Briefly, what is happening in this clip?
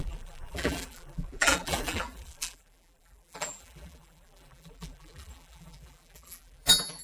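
Workshop handling noise.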